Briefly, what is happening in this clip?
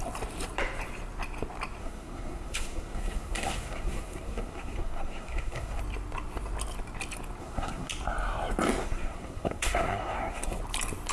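Close-miked chewing of kimchi stew with pork belly, tofu and rice: wet mouth sounds with many short sharp clicks scattered throughout.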